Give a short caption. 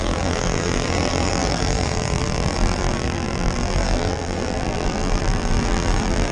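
Irbis Dingo T150 snowmobile engine running steadily while riding through snow, its pitch shifting now and then with the throttle, and a little louder late on.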